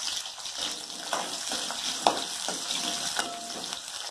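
Small onions (shallots) sizzling in hot oil in a metal kadai, stirred with a metal spoon that clinks and scrapes against the pan a few times, the sharpest clink about two seconds in.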